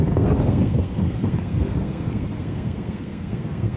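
Strong wind buffeting the microphone in gusts, over rough sea churning against the hull.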